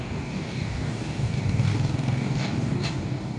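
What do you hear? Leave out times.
Street traffic, with motorcycles and cars driving past.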